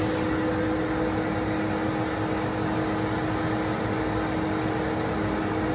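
Steady mechanical hum: an even hiss with a constant low tone, like a fan or ventilation unit running.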